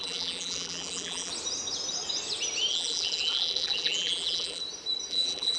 Prospect, Box, Corsham, UK - Dawn Chorus
Binaural recording of dawn chorus on a windless sunny morning. Using Zoom H5 recorder with Luhd PM-01 Binaural in-ear microphones.
14 April 2017, ~06:00